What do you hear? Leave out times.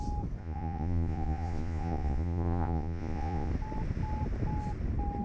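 Wind rushing over the microphone in flight.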